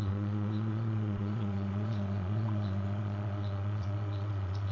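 A steady low motor hum: a deep, unchanging tone with evenly spaced overtones and a slight regular pulse, as of an engine or motor running at constant speed.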